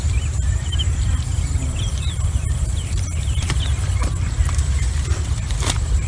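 A pointed stick jabbing into hard, dry soil, with a couple of dull knocks, over a steady low rumble. Faint, short high chirps of birds come and go throughout.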